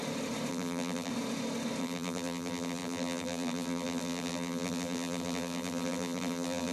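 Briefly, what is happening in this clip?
Home-built CNC lathe running steadily while boring out an aluminium throttle body: an even machine hum with a strong low drone and a few steady higher tones, unchanging throughout.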